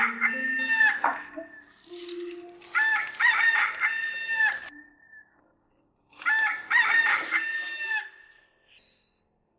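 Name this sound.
rooster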